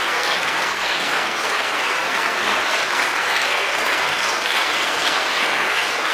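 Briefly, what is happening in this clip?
Audience applauding.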